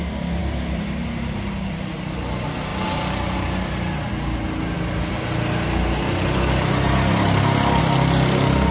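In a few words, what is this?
go-kart engine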